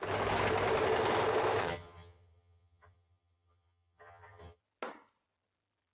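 Electric sewing machine stitching a blouse shoulder seam in one steady run of about two seconds, then stopping. A few faint clicks follow.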